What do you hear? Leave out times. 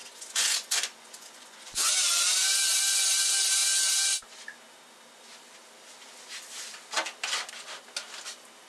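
Food being prepared at a kitchen sink and counter: scattered rustling, scraping and light knocks as things are handled.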